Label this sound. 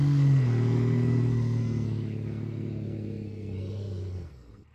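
diesel truck engine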